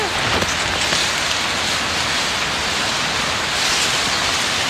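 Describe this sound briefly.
Steady rush of water, an even hiss with no change in level.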